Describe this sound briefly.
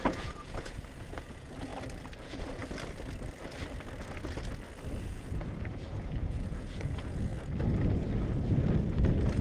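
Mountain bike descending a rocky dirt trail, heard from a helmet camera: wind on the microphone and tyres and frame rumbling over the ground, swelling and easing with speed.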